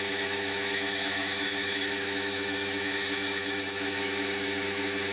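Ex-treadmill DC motor running steadily, fed through an SCR speed controller and bridge rectifier diode: a constant hum with several held tones over a hiss, with no change in speed.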